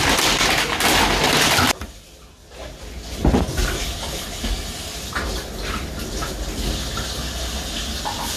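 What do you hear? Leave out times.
Kitchen tap running into the sink while baby bottles are washed, with clatter and the crinkle of plastic snack bags.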